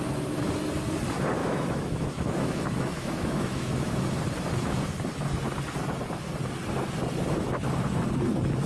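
Motorcycle tricycle's engine running at road speed, heard from inside the sidecar, with wind noise on the microphone. A steady drone and the sound of air are heard throughout.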